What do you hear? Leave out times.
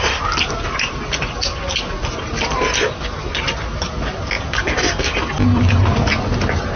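Close-up eating sounds of fish curry and rice eaten by hand: wet chewing and lip smacks, with many short sharp clicks.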